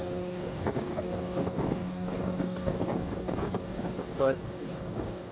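Kawasaki ZX-6R (636) inline-four engine running at a steady cruising speed, its note holding one pitch, with wind noise on the microphone.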